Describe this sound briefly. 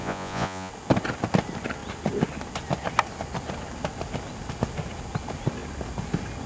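Hoofbeats of a ridden bay gelding moving around a sand arena.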